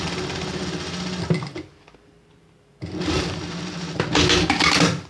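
Siruba industrial sewing machine stitching fabric along a foam bikini cup, running in two spells of about two seconds each with a one-second pause between; the second spell is louder near its end.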